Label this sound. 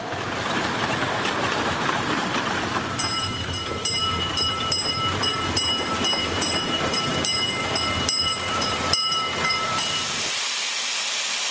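steam locomotive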